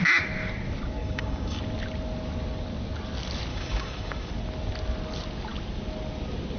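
Duck quacking in a few loud, short notes at the very start, over a duck-hunting decoy spread. Then a steady low rumble of wind on the microphone with a faint steady hum underneath.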